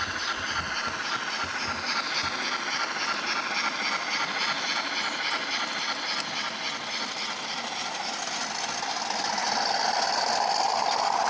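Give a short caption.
OO gauge model trains running: a steady rattle of small wheels on the rails with the whine of the locomotive motors.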